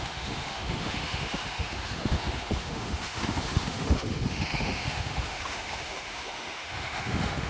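Small waves washing and hissing over dark basalt rocks at the shoreline, one surge swelling about halfway through, with gusty wind buffeting the microphone.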